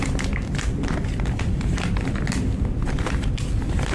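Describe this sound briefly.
Clear plastic parts bags crinkling and crackling as hands sort through them, with irregular short crackles.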